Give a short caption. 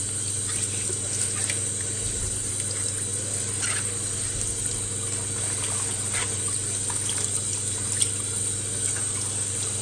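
Kitchen tap running steadily into a sink while greens are rinsed in a metal colander, with small splashes and clicks from the leaves being handled.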